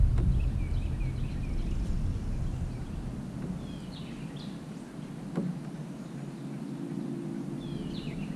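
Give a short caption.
Birds calling.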